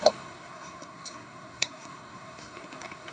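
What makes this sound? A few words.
keyboard case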